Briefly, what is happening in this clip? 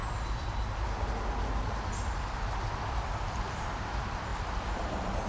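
Steady low outdoor rumble on the microphone, with a few faint, short, high bird chirps now and then.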